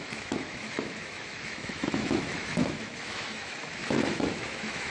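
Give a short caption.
Aerial fireworks and firecrackers going off: many irregular bangs of varying loudness, with stretches of crackling from bursting stars.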